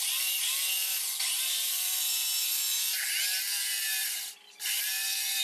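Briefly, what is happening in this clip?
DeWalt jigsaw cutting a curve in a wooden panel: a steady high motor whine whose pitch sags and recovers again and again as the blade takes up the cut.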